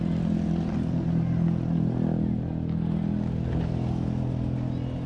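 A motor vehicle's engine running steadily close by, a low, even hum.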